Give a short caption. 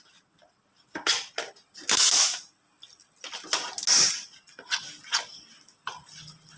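A metal spoon stirring flour and water into a batter in a plastic bowl: irregular clicks and scrapes of the spoon against the bowl.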